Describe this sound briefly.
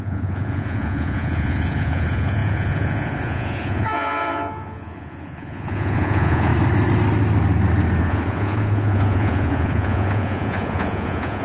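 Diesel-electric U20 locomotive running under power as it approaches and passes close by, its engine noise building steadily.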